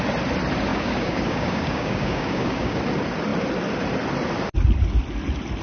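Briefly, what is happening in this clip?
Hill stream running over rocks, a steady rush of water.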